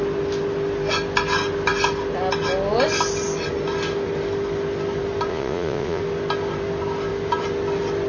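Metal spatula scraping white sauce out of a frying pan into a foil tray of macaroni: short scrapes and clicks of spatula on pan, with one longer scrape about two and a half seconds in, over a steady hum.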